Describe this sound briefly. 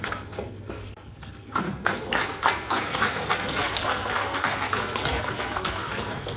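Applause.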